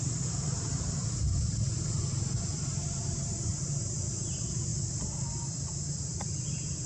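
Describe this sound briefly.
Steady high-pitched insect chorus over a low rumble.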